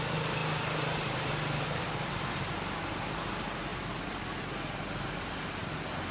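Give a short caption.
Steady outdoor background noise: an even hiss.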